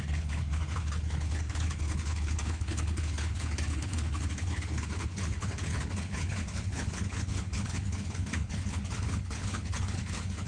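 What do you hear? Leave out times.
Dodge pickup's V8-type engine fitted with an aggressive RattleSnake performance cam, CNC heads and a full exhaust, idling steadily and loud with a choppy, lumpy idle where the individual firings can be counted off.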